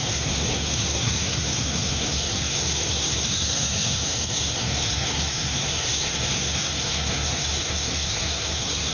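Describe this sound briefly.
Tractor-driven Power King wheat thresher running steadily as crop is fed into it, the tractor engine keeping a steady low beat under the machine's noise.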